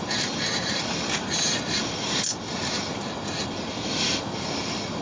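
Rustling and scraping of hands and gear handled close to the microphone, with several short, soft swishes.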